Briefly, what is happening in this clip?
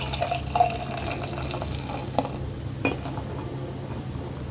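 Beer pouring from a glass bottle into a tilted drinking glass, a faint trickle with a few small glassy clicks.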